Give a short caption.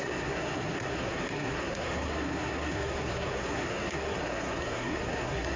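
Small, sharp clicks of a steel hook pick working the pins of a brass 6-pin key-in-knob lock cylinder under a tension wrench during single-pin picking, about five ticks spread irregularly over a steady background hiss.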